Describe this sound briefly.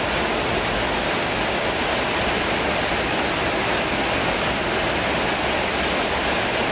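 Heavy tropical downpour: a loud, steady hiss of pouring rain.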